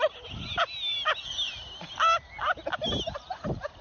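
A run of short, high-pitched squeals and yelps from people, some gliding up and down in pitch, with a few dull low thumps among them.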